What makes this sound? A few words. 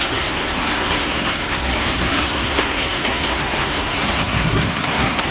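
thunder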